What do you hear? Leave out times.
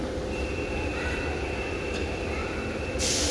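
Brussels metro U5 train standing at the platform with its doors open, its equipment humming steadily.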